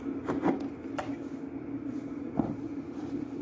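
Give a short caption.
Plastic fan blades and hub clicking and knocking as they are handled.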